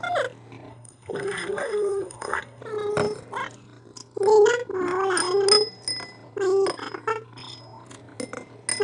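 Eating soup with metal spoons from stainless steel bowls: sharp spoon clicks and clinks against the steel, between repeated short high-pitched 'mmm' sounds from the eaters.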